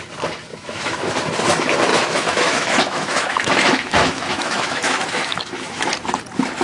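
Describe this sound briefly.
Puppy crunching and chewing food close to the microphone, a run of irregular crunches and clicks.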